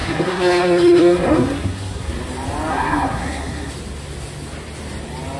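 Young Holstein-Friesian cattle mooing: one long moo of about a second and a half, a shorter moo about two and a half seconds in, and another starting just before the end.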